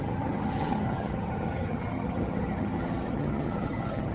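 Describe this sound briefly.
Inside an E231 series commuter train car with a Hitachi IGBT VVVF inverter: several inverter and traction-motor whine tones fall slowly in pitch as the train brakes for its stop. Underneath runs a steady rumble of wheels on rail.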